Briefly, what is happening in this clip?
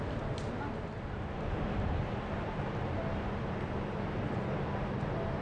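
Steady outdoor city ambience: a continuous low rumble of distant traffic, with faint voices of people.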